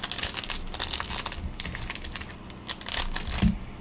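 Plastic wrapper of a trading-card pack crinkling and tearing as it is opened, dense crackles for the first two seconds and then sparser ones, with a brief low sound near the end.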